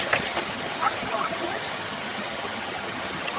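Running footsteps, a few quick footfalls at the start, then faint distant shouts and a steady outdoor hiss.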